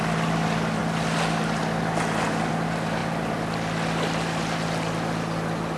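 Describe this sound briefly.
Sightseeing boat's engine running with a steady low hum over the rush of water from its wake, the hum growing a little stronger as the boat comes closer.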